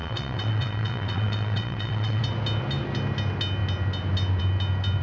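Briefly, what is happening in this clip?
A train's steady rumbling running noise.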